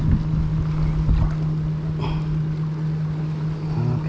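Wind on the microphone and water against a kayak hull, over a steady low hum, with a few faint knocks.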